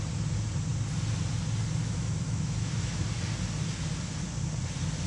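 Steady low engine rumble of a Coast Guard surveillance and control boat cruising past at speed, with a faint hiss of its bow wave and wake.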